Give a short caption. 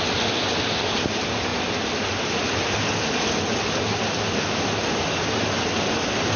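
Heavy rain pouring down steadily, a dense, even hiss of water.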